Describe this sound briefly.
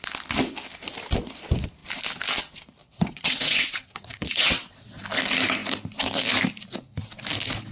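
Clear packing tape and plastic wrap being peeled and torn by hand off a cardboard parcel.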